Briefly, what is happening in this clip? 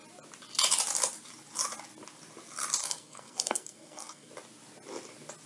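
Crunching and chewing of a seasoned corn tortilla chip: a few crisp crunches.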